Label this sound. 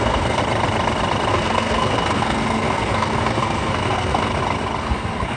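truck engine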